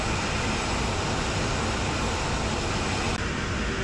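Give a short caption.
Steady rush of air around the canopy of a Jantar Std. 2 fiberglass glider in flight. A faint variometer tone slides up and down in pitch now and then, tracking the glider's climb and sink.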